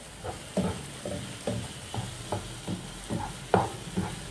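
A spatula stirring sliced chicken, green peppers and onions in a non-stick frying pan: a quick, uneven run of scrapes and taps against the pan, the loudest a little before the end, over a light sizzle of the frying food.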